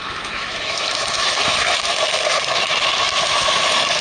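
Home-made drift trike's wheels rolling and sliding on tarmac: a steady grinding hiss that swells as the trike comes closer, then holds loud.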